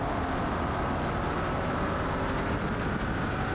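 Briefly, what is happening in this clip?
Bomber-class stock car's engine at racing speed, heard from the hood: loud and continuous, its pitch rising and falling several times as the car accelerates down the straights and lifts off for the turns.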